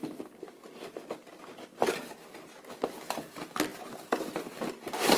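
Cardboard and clear-plastic action-figure box being handled and opened: scattered light taps and clicks, then a louder scraping rustle near the end.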